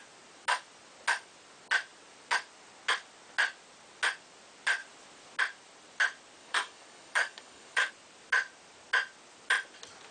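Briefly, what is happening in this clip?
Table tennis ball bounced repeatedly on a Nittaku KCZ Kevlar-carbon blade.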